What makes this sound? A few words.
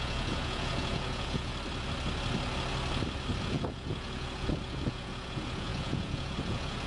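dump truck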